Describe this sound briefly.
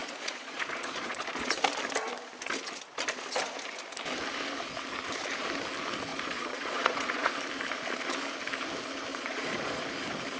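Mountain bike rolling over a dirt trail: a steady rush of tyre noise with frequent sharp rattles and knocks from the bike as it goes over bumps and rocks.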